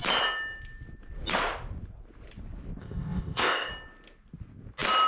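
Four sharp pistol shots, spaced unevenly over about five seconds; three of them are followed by the bright metallic ring of a struck steel target.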